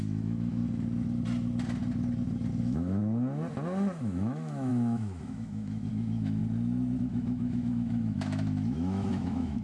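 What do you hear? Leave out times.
Skoda Fabia R5 rally car's 1.6-litre turbocharged four-cylinder engine running close by with the car standing.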